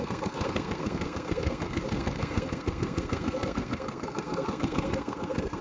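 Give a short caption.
Small single-cylinder diesel engine running steadily, with a fast, even chug of firing pulses, while it drives a water pump.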